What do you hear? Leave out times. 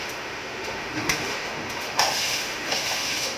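Submersible aquarium water pump running with a steady low hum, while a few sharp clicks and knocks sound.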